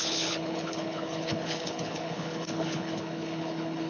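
A rag rubbed over the wooden box base in one brisk stroke in the first half second, then a steady faint hum with a few light handling noises as hands are pressed on the box to check the finish, which is still a little tacky.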